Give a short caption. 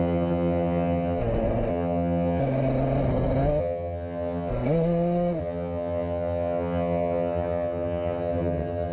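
KTM EXC two-stroke dirt bike engine being ridden hard off-road, its revs climbing and dropping with the throttle, with several sharp bursts where the pitch shoots up before falling back.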